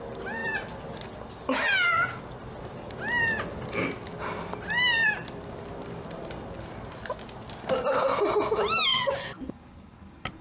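Young kitten meowing repeatedly in thin, high mews, each rising then falling in pitch, five times over about ten seconds, with a short burst of noise just before the last mew.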